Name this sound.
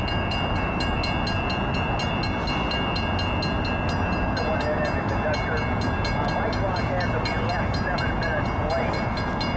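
crossing bell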